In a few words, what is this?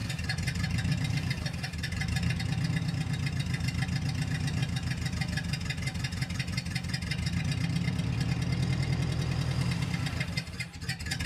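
forklift engine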